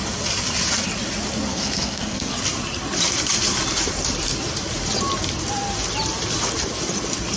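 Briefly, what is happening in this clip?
Dry leaf litter rustling and crackling, with a few sharp snaps, as macaques move over the leaves, over a steady outdoor background hiss.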